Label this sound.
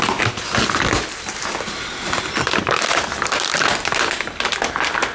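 plastic packaging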